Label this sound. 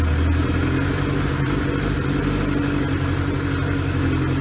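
car engine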